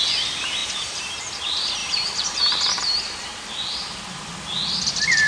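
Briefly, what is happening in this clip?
Songbirds singing.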